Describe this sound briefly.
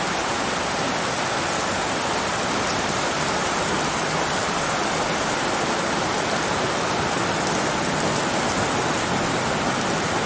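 Steady rain sound, an even hiss with no pauses or changes in level.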